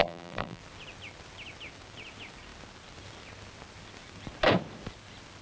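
A car door shutting with a loud clunk about three-quarters of the way through. Before it come two sharp clicks near the start and a few short, quick, falling bird chirps.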